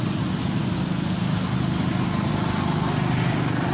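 Steady low engine rumble, like a motor vehicle running.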